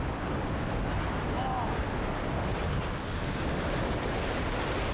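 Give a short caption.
Ocean waves and wind buffeting the microphone: a steady rushing noise.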